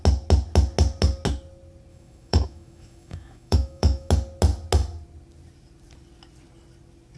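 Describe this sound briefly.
A watchmaker's hammer tapping a staking-set punch to drive a pocket watch's balance staff out of its roller table, the roller held in a roller remover tool.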